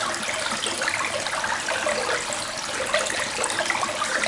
Into a cement underground mine, a small river is flowing. It's going in an hole, what we call in spelunking french word "a loss".